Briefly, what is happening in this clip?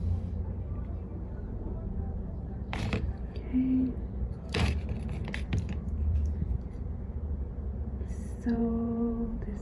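Wooden clothespins handled on a tabletop.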